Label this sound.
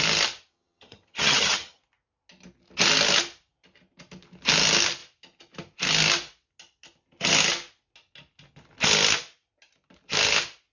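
impact driver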